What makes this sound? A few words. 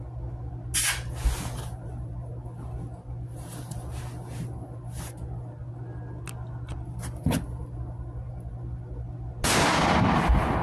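gunshot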